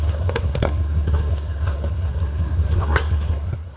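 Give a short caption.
Toyota Tundra pickup crawling over rocks: its engine runs low and steady while stones crunch and click under the tyres.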